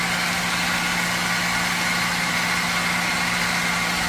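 Steady hum of a running motor at a constant pitch, unchanging throughout.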